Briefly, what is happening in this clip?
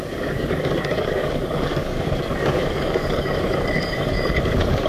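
Custom Coasters International wooden roller coaster train running over its wooden track: a continuous loud rumble and clatter of the wheels, with high wheel squeal that comes and goes.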